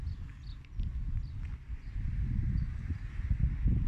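Wind buffeting the microphone in a heavy, irregular rumble, with a few light footsteps on the pavement.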